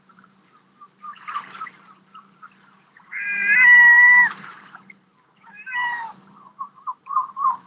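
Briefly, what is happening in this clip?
Gulls calling.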